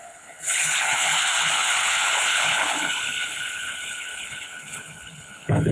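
A splash of water hits hot oil and frying masala (onion, garlic, ginger and ground spices) in the pot. A loud sizzling hiss starts suddenly about half a second in and slowly dies away. A brief thud sounds near the end.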